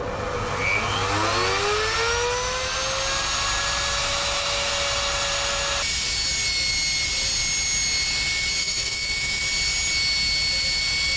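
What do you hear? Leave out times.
Router in a router table starting up.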